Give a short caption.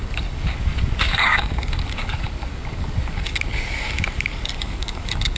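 Small waves lapping and splashing against the hull of a drifting boat, over a low rumble of wind on the microphone.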